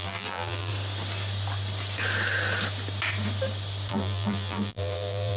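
An electric kettle and other small things being handled on a kitchen counter: a scattering of light knocks and clicks over a steady low hum.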